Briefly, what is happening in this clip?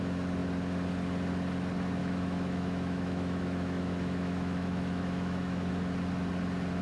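Van's RV-8 single-engine light aircraft in flight, heard from inside the cockpit: a steady piston engine and propeller drone.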